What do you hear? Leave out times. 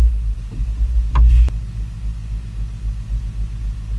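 Steady low rumble on a fishing boat.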